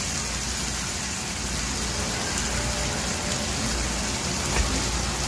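Steak meat sizzling steadily as it browns in a frying pan.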